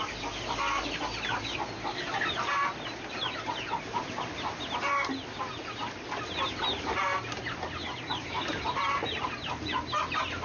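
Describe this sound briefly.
A flock of young Indonesian native village chickens (ayam kampung) calling without pause, many high chirps and clucks overlapping.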